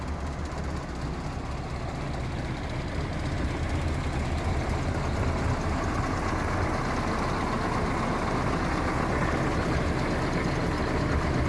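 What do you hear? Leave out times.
Diesel V8 engine of an Iveco 260.30 6x6 tipper truck idling steadily.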